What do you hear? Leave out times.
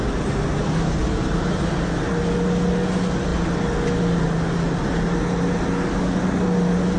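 Nissan Patrol GQ's TD42 straight-six diesel engine pulling under load on a muddy climb, heard from inside the cab.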